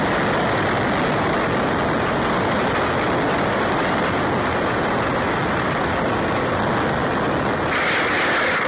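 Electric motor and propeller of an E-flite Apprentice RC trainer plane heard from a camera on board, a loud steady rush of prop wash and wind over the microphone. The sound turns brighter about a second before the end.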